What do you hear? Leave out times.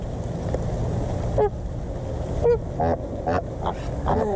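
American flamingos honking, a series of short goose-like calls.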